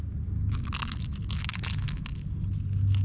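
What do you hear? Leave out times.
Crunching and rustling as a cat bites and claws at a fluffy teaser toy, in irregular clusters of short crackles.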